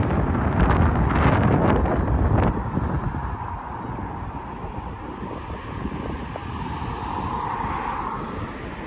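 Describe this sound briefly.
Cars passing on a road, with wind buffeting the microphone.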